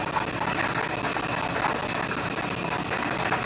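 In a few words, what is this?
lottery machine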